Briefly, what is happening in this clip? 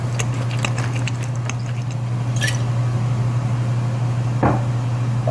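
Close-miked chewing of raw goby sashimi cut with the bones in.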